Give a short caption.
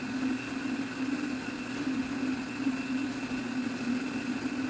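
Countertop blender switched on and running steadily, its motor whirring at a constant speed as it purées raw potato, onion, garlic and greens into a thick mash, with a tamper pushing the mix down onto the blades.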